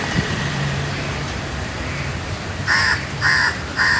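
A crow cawing three times in quick succession near the end, the calls about half a second apart.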